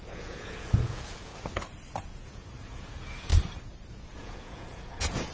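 Handling noise close to the microphone: scattered short knocks and rustles as a person reaches down and sits back, over a faint hiss. The loudest knock comes about three and a half seconds in.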